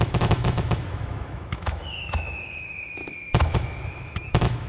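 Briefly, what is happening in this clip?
Fireworks display: rapid bangs and crackles.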